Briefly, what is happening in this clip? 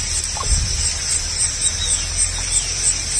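Insects chirping steadily.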